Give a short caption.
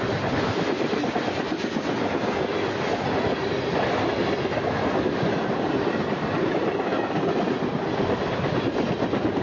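Freight cars of a long mixed train rolling past: tank cars, gondolas and covered hoppers. Their steel wheels make a steady rumble with rapid clicking over the rail joints.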